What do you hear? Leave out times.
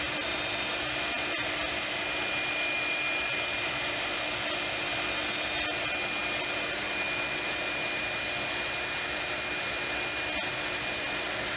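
CNC router spindle running steadily as the machine reruns a finishing pass on pockets in birch plywood: a constant high whine over an even hiss.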